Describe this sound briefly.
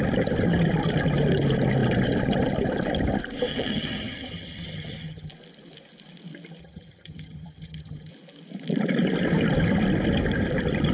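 Scuba diver breathing through a regulator.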